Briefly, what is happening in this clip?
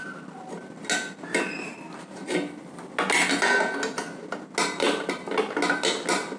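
Pliers and sheet-metal fan blades clinking against the metal hub of an exhaust fan as the blades are worked loose: irregular sharp metallic clicks, knocks and scrapes.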